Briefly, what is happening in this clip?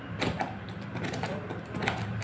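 Thick tomato sauce, reduced to about half, bubbling in the pan.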